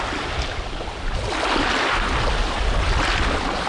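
Small waves washing on a shallow shore, the wash swelling and fading every second or two, with wind rumbling on the microphone.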